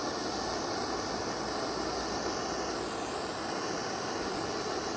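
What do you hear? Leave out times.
Handheld gas blow torch running with a steady rushing hiss, its flame playing on a burning foam stress ball.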